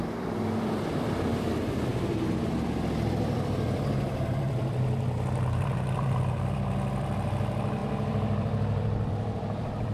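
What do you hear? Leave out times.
1965 Corvette Sting Ray's 396 big-block V8 running through its side-mount exhaust with a steady low engine note.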